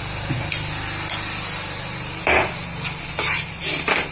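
Steel ladle stirring thick dal gravy in a stainless steel kadai, scraping and clicking against the pan, with one sharp knock on the pan about halfway through. A steady low hum runs underneath.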